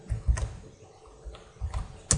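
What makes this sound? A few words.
computer keyboard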